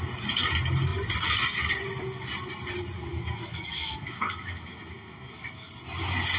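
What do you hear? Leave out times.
Inside a New Flyer XN40 city bus under way: its Cummins Westport ISL G natural-gas engine running with a steady low rumble, and the cabin rattling and clunking several times over the road.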